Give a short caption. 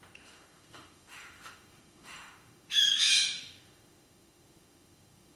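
A few faint short cries.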